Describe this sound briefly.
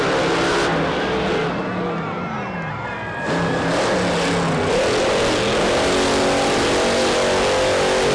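Monster truck engines, rated at about 1,500 horsepower, revving hard under full throttle, their pitch climbing and falling as the trucks accelerate and lift off.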